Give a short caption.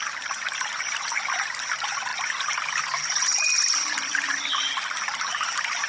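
Shallow river water flowing and trickling in a steady hiss, with short high bird chirps now and then, a few of them louder.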